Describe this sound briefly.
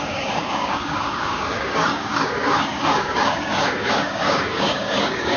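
Small handheld gas torch flame hissing over wet acrylic paint for a final torching pass.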